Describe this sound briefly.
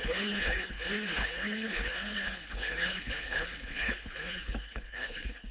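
Dirt bike engine revving hard, over and over: the pitch climbs through each gear, drops at the shift and falls away under braking, with wind buffeting the mic.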